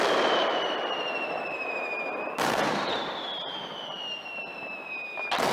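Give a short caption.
Aerial firework shells bursting.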